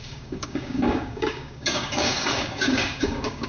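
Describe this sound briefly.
Dishes and utensils clattering on a kitchen counter in a series of light knocks and clinks.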